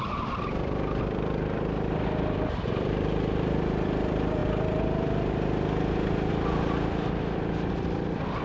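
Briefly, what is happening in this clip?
Go-kart engine running hard, heard from onboard, rising in pitch as it accelerates.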